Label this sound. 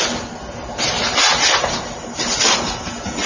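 plastic wrap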